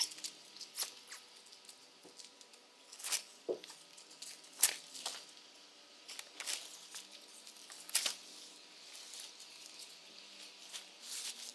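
Tent being taken down and packed: faint rustling with scattered sharp clicks and scrapes, the sharpest about four and a half and seven and a half seconds in.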